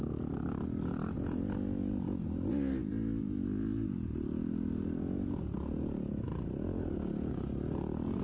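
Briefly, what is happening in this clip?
Vehicle engine running hard while being ridden, its pitch rising and falling as the throttle opens and closes.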